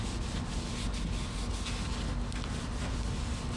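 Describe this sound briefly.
Steady low rumble of wind buffeting the microphone, with faint scattered clicks from handling.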